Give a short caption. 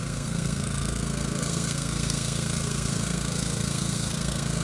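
An engine running steadily with a low hum.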